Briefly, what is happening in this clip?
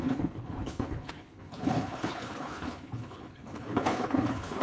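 A red plastic bucket being handled and tipped, with irregular knocks and scrapes as a squid is pulled out of it.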